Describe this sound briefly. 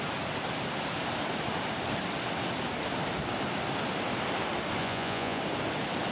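Lagoon floodwater rushing and churning through a breach in a sand dyke, draining into the ocean as a loud, steady rush of white water.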